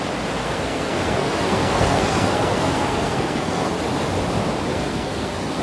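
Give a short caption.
Sea waves breaking and washing up over a beach of rounded stones.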